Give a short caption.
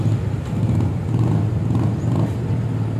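A motor vehicle engine runs steadily.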